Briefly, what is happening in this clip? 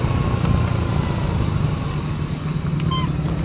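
Motorcycle engine running under way, its pitch rising and falling a few times.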